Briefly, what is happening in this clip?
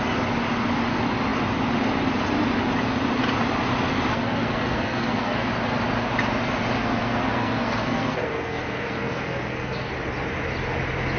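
Steady road traffic noise from cars driving on the city streets.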